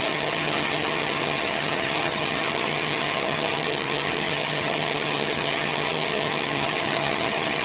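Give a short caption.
Vertical band sawmill running steadily with a continuous hissing whine.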